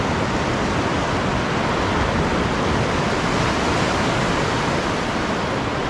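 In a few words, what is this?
wind and surf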